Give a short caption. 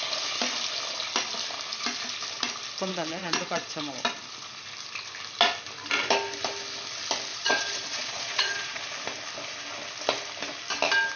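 Small shallots and green chillies sizzling in hot oil in an aluminium pan, the hiss strongest just after they go in. A slotted metal spatula scrapes and clicks against the pan as they are stirred.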